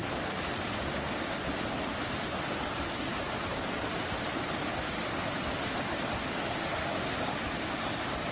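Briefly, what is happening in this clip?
Steady rushing, churning water from a pool's bubble jets.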